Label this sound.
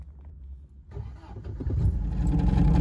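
car engine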